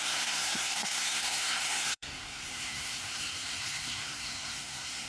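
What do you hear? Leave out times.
Chopped meat and lemongrass sizzling loudly as they are stir-fried in a large wok over a wood fire.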